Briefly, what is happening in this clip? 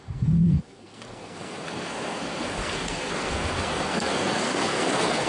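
Sea surf washing in: a surging hiss that dies away.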